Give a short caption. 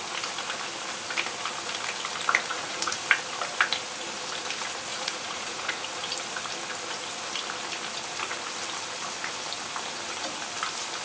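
Almond-crusted chicken pieces frying in hot oil in a pan.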